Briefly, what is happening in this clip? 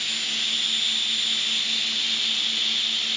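A few knocks of wood on the saw table.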